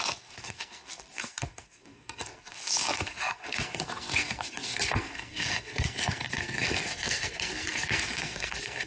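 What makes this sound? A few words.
paper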